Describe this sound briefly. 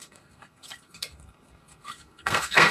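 A deck of tarot cards being shuffled by hand.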